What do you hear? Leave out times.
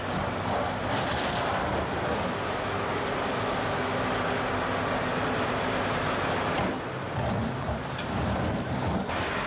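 Heavy diesel earthmoving machinery running: a Liebherr R992 hydraulic excavator digging broken rock.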